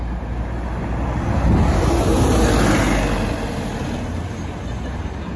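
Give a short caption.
Double-decker bus engine running as the bus drives past, over steady city road traffic.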